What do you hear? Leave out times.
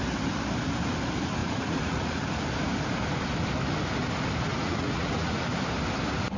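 Steady rush of flowing water.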